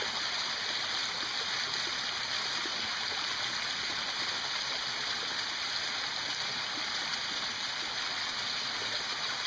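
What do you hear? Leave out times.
Mountain stream rushing and splashing over small rock cascades close by, a steady hiss with no breaks.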